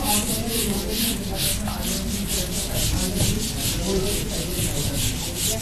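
Whiteboard duster wiping marker writing off a whiteboard: a steady run of short, quick scrubbing strokes, about three a second.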